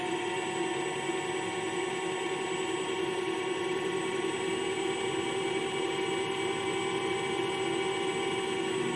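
Home-built CNC lathe's spindle motor running at about 800 RPM with a steady, even whine while an 8 mm drill bit is fed into the spinning workpiece. The speed is too low for the drill, by the machinist's own judgment.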